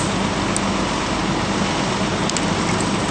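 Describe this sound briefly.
A steady engine drone with a constant low hum, broken by a few sharp pops.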